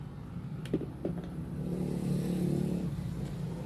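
A motor vehicle's engine running steadily in the background, swelling louder for about a second around two seconds in. Two light clicks come about a second in.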